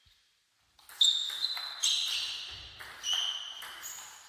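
Table tennis rally: the ball hitting the table and the rackets in quick succession, about six sharp clicks each with a brief high ring, starting about a second in.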